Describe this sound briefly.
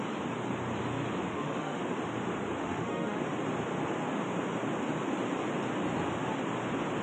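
Steady, even rushing noise of large barn ventilation fans running.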